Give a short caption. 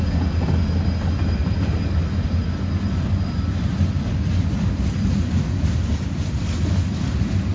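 Cars of a CSX freight train rolling past at speed: a steady, loud low rumble of steel wheels on rail.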